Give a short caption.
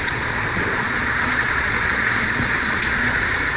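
Sliced potatoes frying in hot oil in a pan: a steady, dense sizzle and crackle.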